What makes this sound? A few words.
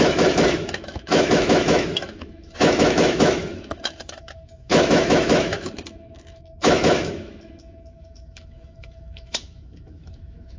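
rifle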